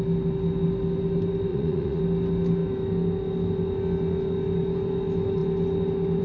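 Airbus A321 jet engines running at low taxi power, heard from inside the passenger cabin: a steady hum with a strong even tone over a lower drone that wavers slightly.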